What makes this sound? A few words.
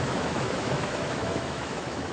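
ambient noise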